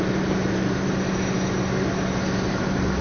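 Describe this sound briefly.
Steady low engine hum, as of a vehicle idling, holding one even pitch, with a few faint clicks over it.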